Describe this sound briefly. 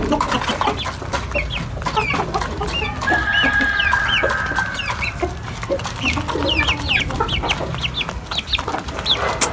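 Aseel chickens clucking and calling on and off.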